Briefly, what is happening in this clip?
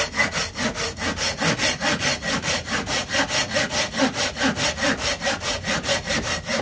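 A Silky Pocketboy 170 folding pull saw cutting through a wooden block in fast, even back-and-forth strokes, the teeth rasping through the wood.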